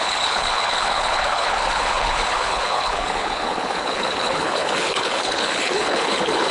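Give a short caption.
Coal-fired Gauge 3 live steam locomotive running with a train of wagons, with a steady hiss of steam.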